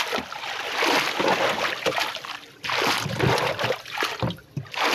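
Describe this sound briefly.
River water splashing and sloshing as a rubber bucket fish trap is hauled up on its line beside a wooden canoe.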